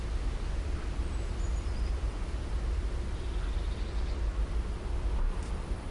Am Adelsberg, Bad Berka, Germany - Breezes, birds and drones beneath Paulinentrum Bad Berka.
Best listening with headphones.
A relaxed atmosphere with soft to strong breezes, sounds of birds and drones of distant vehicular traffic.
This location is beneath a tourist attraction "Paulinenturm".The Paulinenturm is an observation tower of the city of Bad Berka. It is located on the 416 metre high Adelsberg on the eastern edge of the city, about 150 metres above the valley bottom of the Ilm.
Recording and monitoring gear: Zoom F4 Field Recorder, LOM MikroUsi Pro, Beyerdynamic DT 770 PRO/ DT 1990 PRO.